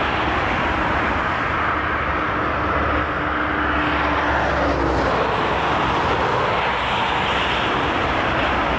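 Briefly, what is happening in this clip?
Jet engines of an Airbus A320-family airliner running at taxi power, a steady rushing engine noise.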